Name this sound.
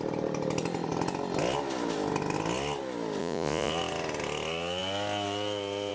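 chainsaw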